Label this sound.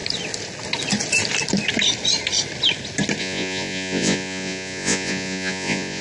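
frying oil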